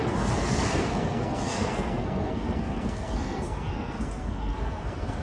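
R160 subway train pulling away into the tunnel, the rumble of its wheels on the rails slowly fading.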